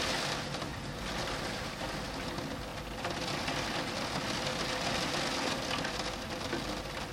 Soundscapes > Nature
Moderate raindrops against a window, clear and repetitive pattern.
wet, weather